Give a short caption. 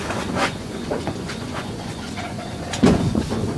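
Scattered knocks and thuds of a cat moving on and climbing down from a metal wire shelf of DVDs.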